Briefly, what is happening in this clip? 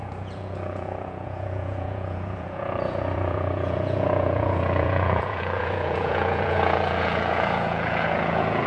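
Engine drone of something passing.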